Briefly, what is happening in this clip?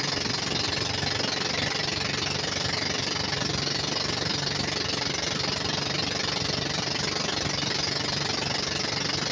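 Outrigger bangka's engine running steadily at cruising speed, loud and unbroken, with a steady hiss of wind and water over it.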